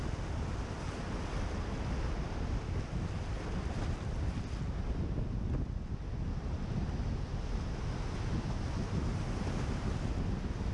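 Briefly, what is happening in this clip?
River rapids rushing loudly and steadily around a canoe, with wind buffeting the microphone.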